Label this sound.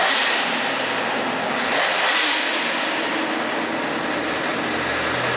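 motorcycle engine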